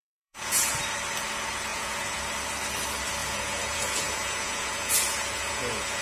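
Steady machinery hum of a factory workshop, with a few faint clicks. It cuts in abruptly about half a second in after dead silence.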